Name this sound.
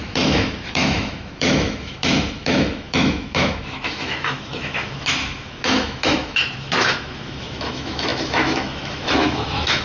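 hammer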